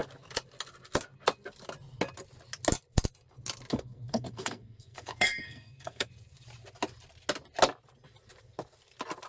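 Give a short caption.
Wooden pallet being broken apart with a long-handled steel pallet breaker: a rapid, irregular run of knocks, cracks and clatter as deck boards are levered up and drop loose.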